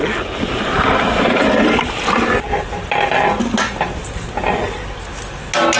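Metal cookware being handled: scattered knocks and scrapes, then a large metal lid set onto a big cooking pot about five and a half seconds in with a loud clang that keeps ringing.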